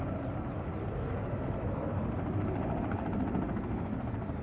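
Airbus A321neo's twin jet engines running as the airliner rolls along the runway, a steady rumble.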